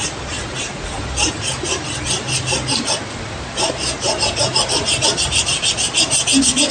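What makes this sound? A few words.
marker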